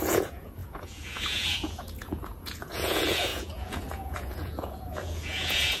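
Close-miked eating sounds of a handful of curry and rice: wet chewing and smacking with small clicks, and four louder hissing, sucking bursts about a second and a half apart.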